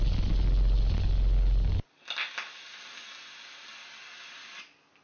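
A loud, deep rumbling intro sound cuts off abruptly about one and a half seconds in. It is followed by the steady hiss and sizzle of a Vape Envii Terra RTA's coils firing as air is drawn through the atomizer. The hiss starts with a few crackles and lasts about two and a half seconds.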